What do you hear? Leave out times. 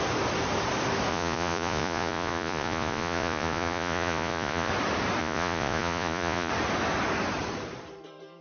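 Fast mountain river rushing over rocks.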